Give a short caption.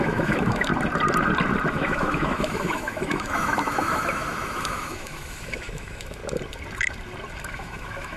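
Water rushing and gurgling around an underwater camera as the diver moves and handles a speargun.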